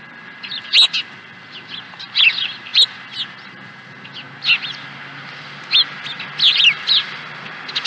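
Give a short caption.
Osprey calling: a series of loud, short, high-pitched chirps, each a quick downward-sliding whistle, repeated at irregular intervals over steady background noise.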